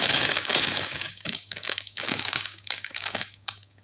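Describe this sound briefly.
Clear plastic bags and cosmetic packaging crinkling and rustling as a pile of makeup is rummaged through by hand.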